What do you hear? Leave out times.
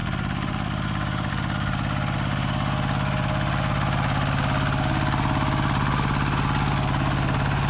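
Kubota RT120 single-cylinder diesel engine on a two-wheel walking tractor, chugging steadily under load while working the field. It grows steadily louder as it comes closer.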